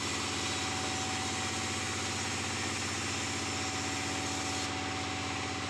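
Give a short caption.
Large vertical band saw running with a steady hum while teak planks are fed through it.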